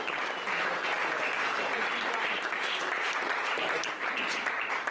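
A roomful of people applauding, a dense steady clapping.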